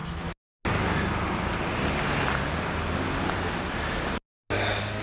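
A vehicle engine running steadily at a low, even pitch, amid outdoor noise. The sound drops out twice for a moment.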